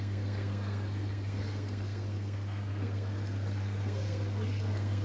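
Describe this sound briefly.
Steady low hum with a faint, even rushing noise over it, unchanging throughout.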